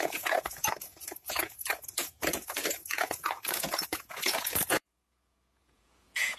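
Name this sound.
dog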